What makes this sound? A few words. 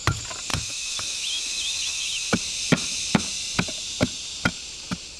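machete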